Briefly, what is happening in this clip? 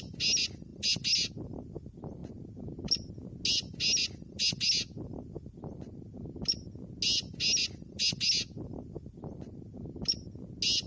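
Male black francolin (kala teetar) giving its territorial call.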